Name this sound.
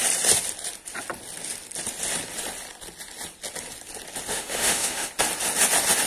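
plastic bag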